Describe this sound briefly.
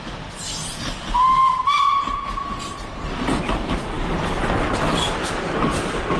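Heritage steam train.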